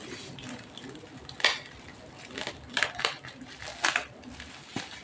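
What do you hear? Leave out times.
Bubble-wrap packaging crinkling and rustling as it is handled.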